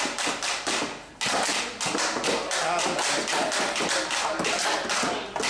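Homemade cardboard-box instruments (RuBBaBoxes) being tapped and thumped in a quick, steady beat, with some pitched twanging under the taps. The beat breaks off for a moment about one and a half seconds in, then picks up again.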